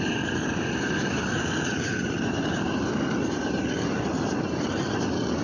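Gas roofing torch burning with a steady low rushing noise as its flame dries the old bitumen roof surface before new torch-on felt is laid.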